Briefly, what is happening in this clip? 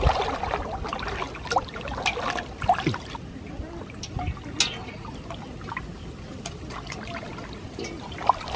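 Water sloshing and splashing as a person wades chest-deep through a pond, arms and body pushing through the water in irregular swishes.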